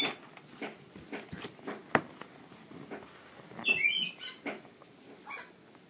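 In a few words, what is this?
parrot chick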